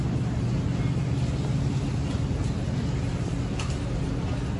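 Steady low rumble of a metro train standing at the platform behind the screen doors.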